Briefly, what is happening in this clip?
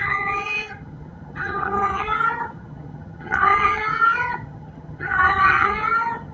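A cat meowing over and over.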